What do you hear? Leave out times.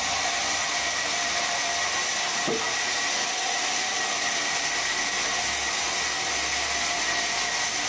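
Sawmill saw machinery running steadily: a constant whine over a dense mechanical noise.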